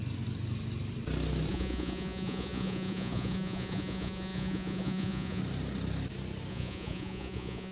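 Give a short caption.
Steady motor-vehicle engine rumble.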